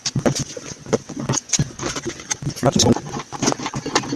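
Screwdriver working the screws out of the plastic case of a Schumacher SJ1329 jump starter: irregular small clicks and knocks of metal on plastic as the case is handled.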